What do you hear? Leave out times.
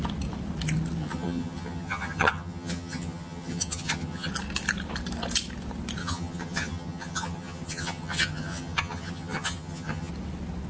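Close-up eating of spiced sea snails: chewing and biting, with a few louder sucking or slurping bursts and many small clicks as the shells are handled and picked at.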